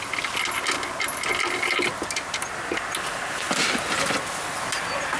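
Scattered clicks, knocks and light metallic rattling as a hinged wooden fold-down table is set in place and a portable camp stove is lifted out of its drawer onto it.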